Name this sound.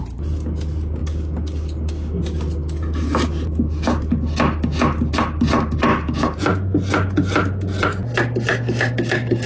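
kitchen knife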